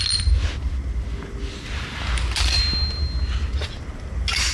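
Small metal brackets clinking as they are handled and set down: three sharp clicks, the first two leaving a short high metallic ring.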